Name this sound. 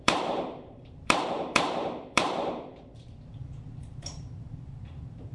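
pistol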